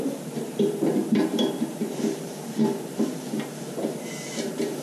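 Several light knocks and taps on a stainless steel tank lid, each leaving a short metallic ring.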